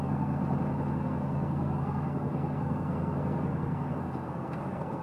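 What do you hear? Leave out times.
Pickup truck cruising at about 40 mph, its engine and road noise heard from inside the cab.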